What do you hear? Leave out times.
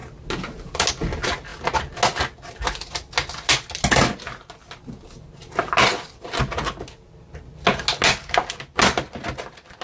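A stiff plastic blister pack being cut with scissors and pulled apart by hand: irregular snips, crackles and sharp clicks, with small wooden parts knocking on a desk.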